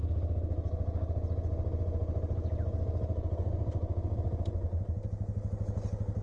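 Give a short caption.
Motorcycle riding with wind and road noise over the engine.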